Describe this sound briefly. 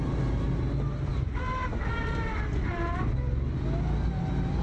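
Off-road vehicle engine running under load while driving through mud, its pitch rising and falling as the throttle changes.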